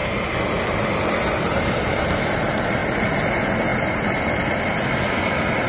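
Handheld propane torch burning with a steady hiss, its flame singeing the fur off a squirrel carcass.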